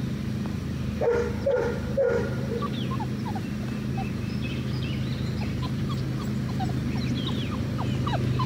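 Fox red Labrador puppies, about five and a half weeks old, yipping: three short, high yips in quick succession about a second in.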